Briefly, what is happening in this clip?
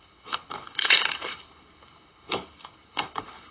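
Thick slime being squished, stretched and folded by hand, giving irregular sticky clicks, pops and crackles.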